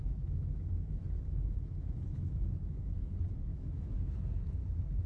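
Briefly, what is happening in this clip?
Steady low rumble of a car driving on a rough dirt road, heard inside the cabin: engine and tyre noise, with a few faint ticks scattered through.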